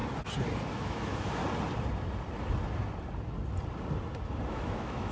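Steady low rumble and rush of a car driving on a wet road in a heavy rainstorm, heard from inside the cabin.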